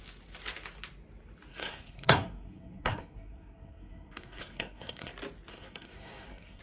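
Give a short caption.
A plastic packet of shiratamako (glutinous rice flour) being turned over and handled, crinkling in quick, irregular crackles.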